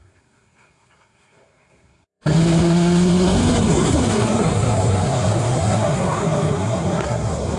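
GMC Silversides coach's diesel engine under load as the bus drives off, its note rising slowly and fading as it pulls away. It comes in suddenly about two and a half seconds in, after a near-quiet start.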